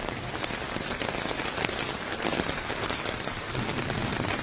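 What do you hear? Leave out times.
Steady rain falling on pavement, an even hiss of drops, with a soft low rumble swelling now and then.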